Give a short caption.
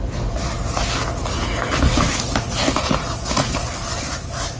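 Hands handling a plastic-wrapped iPhone X box on a bed: soft rubbing and handling noise, with scattered light taps and clicks.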